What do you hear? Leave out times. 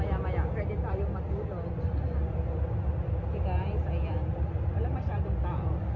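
Steady, loud low rumble inside a Toronto subway car on Line 1 as the train runs between stations.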